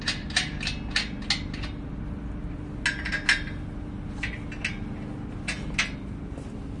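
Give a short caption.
Steel bolts and nuts clinking and tapping against a painted steel square-tube frame as they are fitted by hand.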